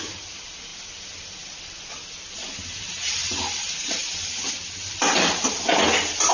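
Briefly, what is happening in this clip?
Spiced vegetables frying in a metal kadai.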